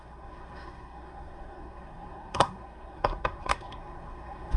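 Alligator-clip jumper lead clacking against the terminals of a 12 V lithium iron phosphate battery as it is deliberately short-circuited: a handful of sharp metallic clicks about halfway through and near the end, with a little spark at contact, the battery's BMS cutting off the short.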